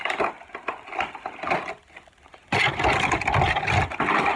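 Cardboard action-figure box and its plastic packaging being handled: scattered clicks and crinkles, a brief pause about two seconds in, then a dense stretch of crackling and rustling with a few low knocks for about two seconds.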